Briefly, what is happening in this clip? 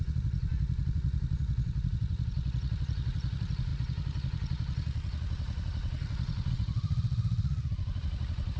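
Motorcycle engine running at low revs, a steady low drone.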